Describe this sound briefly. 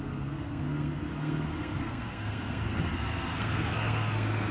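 Pickup truck engines running hard under load while pulling a weight-transfer sled, in several short clips that cut off abruptly.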